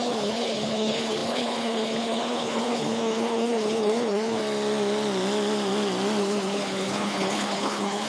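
Ford Super Duty diesel pulling truck running hard at full throttle under load as it drags the sled, its engine note loud and holding a nearly steady pitch. Near the end the driver lifts off and the engine note drops away suddenly, the end of the pull.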